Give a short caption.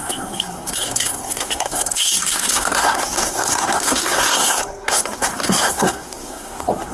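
Handling noise on a chest-worn body camera as the wearer moves.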